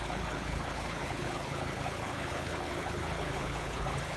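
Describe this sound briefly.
Mini combine harvester running steadily while it cuts standing wheat: a steady engine drone under a dense, even rushing hiss from the cutting and threshing.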